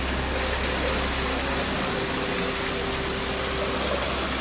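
Steady rushing of water pouring into a swimming pool from a pool waterfall. A faint steady hum runs underneath and stops about four seconds in.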